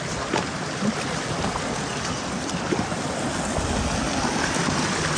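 Shallow stream at low water running steadily over rocks, with a faint click about half a second in.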